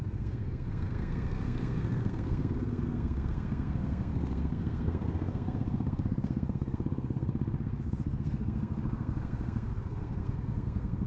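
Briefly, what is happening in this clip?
Motorcycle engine running under way, its note shifting a little with the throttle.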